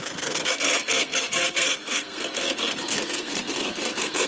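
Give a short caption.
Large wood lathe running with a steady hum.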